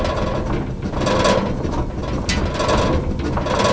Recorded inside of a small, simple, tin, 20+ years old oven. The baking trays, grills and rods produce intricate rattle, clicks, knocks and shuffles. The was replaced a about a month later so it was the only and the last time it was used as a sound source, not a cooking machine. (sony d50)
Poznań, Poland, January 2018